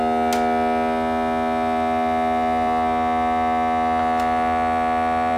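Countertop vacuum sealer's pump motor running with a steady hum as it draws the air out of a bag, then stopping. Two faint ticks sound over it, one about half a second in and one near the end.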